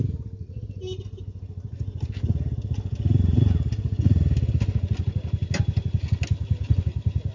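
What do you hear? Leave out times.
A small engine running with a rapid, even pulsing beat, rising and falling a little.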